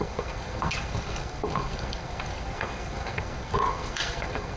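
Silicone spatula scraping chunky salsa out of a plastic food processor bowl: scattered wet scrapes with a few sharp plastic clicks.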